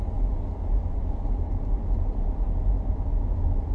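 Vehicle driving slowly along a wet dirt road: a steady low rumble of engine and tyres.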